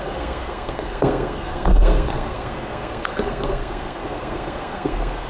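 Scattered single clicks of a computer mouse, seven or so spread unevenly, with a soft thump about two seconds in, against faint room noise.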